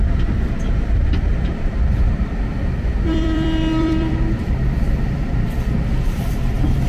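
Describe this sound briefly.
Electric commuter train running with a steady rumble.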